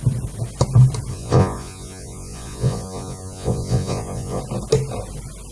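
Small clicks and taps of rubber bands being stretched and slipped over the pegs of a plastic loom band loom, with soft handling knocks in between. The sharpest clicks come about one and a half seconds in and again about four and a half seconds in.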